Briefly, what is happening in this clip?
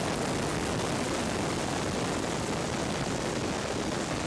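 Loud, steady rush of wind on the microphone over a running racing vehicle's engine, with no distinct pitch changes or gear shifts standing out.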